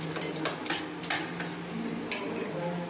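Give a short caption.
Metal parts of a hand-operated sandhagai press clinking and knocking together as the press is handled. About a dozen irregular, sharp metallic knocks.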